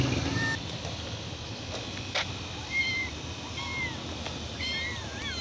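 Kittens mewing: several short, high-pitched mews, coming more often toward the end. There is one sharp click about two seconds in.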